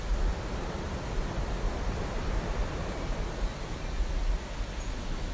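Ocean ambience: a steady, even rushing of surf with a deep low rumble, no distinct waves or breaks standing out.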